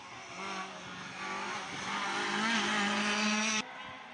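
Rally car engine revving hard as it accelerates through a tight bend, the pitch climbing and dropping with gear changes and growing louder, then cut off suddenly near the end.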